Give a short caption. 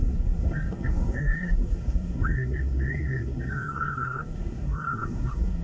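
A person whistling a tune in a single clear tone, phrases sliding up and down in pitch.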